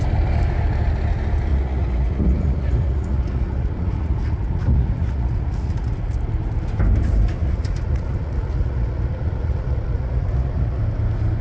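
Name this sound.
truck engine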